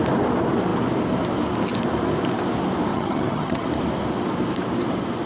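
Fingers handling and twisting thin beading wire strung with tiny beads: faint scattered small clicks and ticks over quiet room noise.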